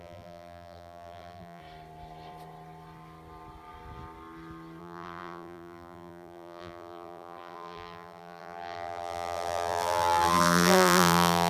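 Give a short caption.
Giant-scale radio-controlled Grumman F3F biplane model's engine and propeller droning in flight.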